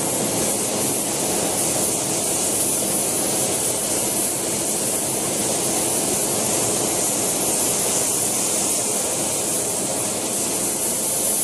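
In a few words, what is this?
model turbine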